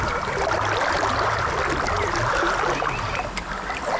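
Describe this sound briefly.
River current flowing, a steady rushing noise with faint scattered ticks over it.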